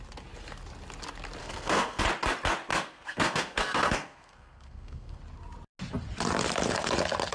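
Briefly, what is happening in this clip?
A car tyre rolling over and crushing objects in a run of short clips.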